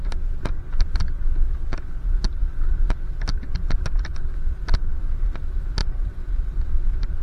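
Rumble of wind and road noise on a moving camera's microphone, with many irregular sharp clicks and rattles and a faint steady high hum.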